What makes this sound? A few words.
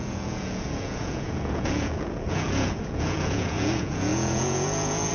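race car engine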